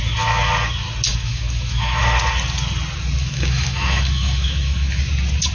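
Livestock calling faintly several times in a row, over a steady low rumble. Two sharp clicks, about a second in and near the end, are the loudest sounds.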